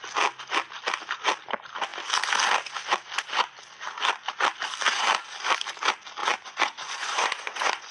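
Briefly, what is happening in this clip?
Hard refrozen ice being bitten and chewed.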